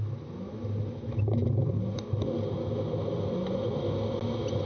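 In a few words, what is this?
car interior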